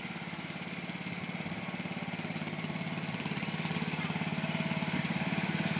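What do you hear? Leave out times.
Riding lawn mower's small engine running steadily with a fast, even pulse, growing louder as the mower drives closer.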